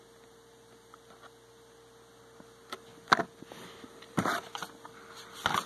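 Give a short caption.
Shoe packaging being handled.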